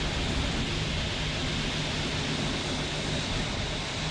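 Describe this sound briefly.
Heavy diesel farm machinery running steadily at harvest, a constant low engine hum under a broad wash of machine noise.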